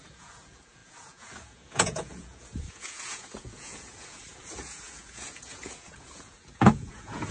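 A few sudden knocks and thumps with faint rustling between them; the two loudest come near the end, under a second apart.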